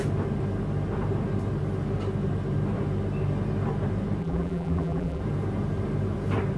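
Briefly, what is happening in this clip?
A steady low hum, like a running motor or appliance, with a few faint light clicks scattered through it.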